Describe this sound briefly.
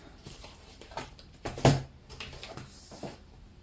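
Handling noise at a tabletop.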